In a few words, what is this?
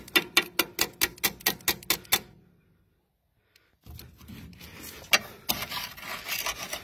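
multi-tool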